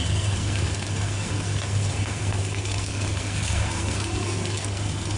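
Water heating in an aluminium-foil pouch over an open flame, sizzling faintly with scattered small ticks as bubbles form, over a steady low hum.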